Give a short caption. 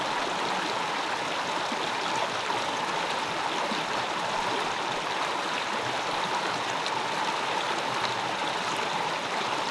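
Forest stream running over rocks: a steady, unbroken rush of water.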